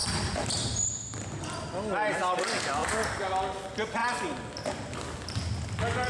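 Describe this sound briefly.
Basketball game on a hardwood gym floor: sneakers squeaking in short high chirps.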